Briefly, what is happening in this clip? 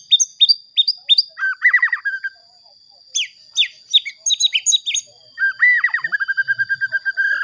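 White-rumped shama singing loud, varied phrases of clear whistles and fast trills, over a steady high whine.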